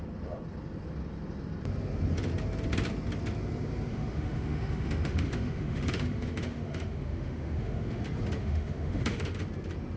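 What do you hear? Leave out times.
Bus cabin sound: a steady low engine rumble with a faint whine that rises and falls as the bus moves off and slows in traffic, and scattered rattles and clicks from the body.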